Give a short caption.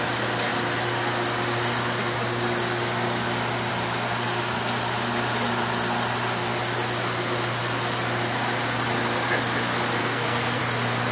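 Steady mechanical hum: a low drone with a few fainter steady tones above it over an even hiss, unchanging throughout.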